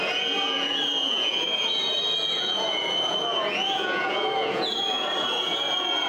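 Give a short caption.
Football crowd at a match: many voices chattering and calling at once, with high drawn-out whistles over the din.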